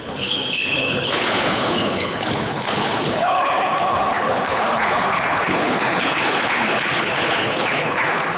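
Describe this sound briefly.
Badminton rallies: repeated sharp racket strikes on a shuttlecock and thuds of play, with players' voices, echoing in a large sports hall.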